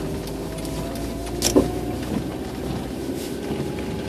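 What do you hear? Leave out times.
Inside a car's cabin driving on a snow-covered road: the engine runs steadily under a low hum of tyre and road noise.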